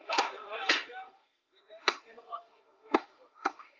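Butcher's cleaver chopping beef on a wooden tree-stump block: about six sharp chops at uneven intervals. Voices talk over the first second.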